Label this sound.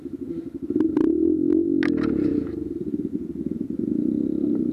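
motorcycle engine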